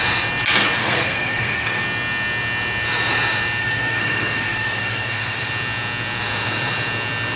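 Steady low mains hum from a Kitchenaid long-slot toaster running with its elements heating, and a single sharp click about half a second in.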